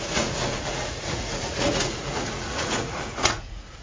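Self-adhesive vinyl decal being peeled off a wall: a continuous rasping noise as the adhesive lets go, with a short sharper sound about three and a half seconds in as it comes free, then quieter.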